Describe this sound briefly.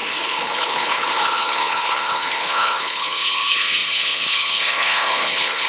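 Angle grinder fitted with an Arbortech TURBOPlane carbide-bladed disc, running and planing the face of a wooden block: a steady motor whine over the hiss of shaving wood.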